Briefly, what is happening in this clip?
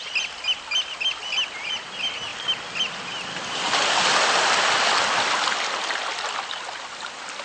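Birds calling over small waves washing on rocks. A busy chatter of high calls comes first.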